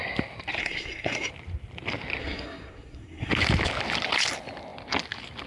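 Water sloshing and splashing as a keepnet holding fish is handled in and above the water, with a louder burst of splashing a little past halfway.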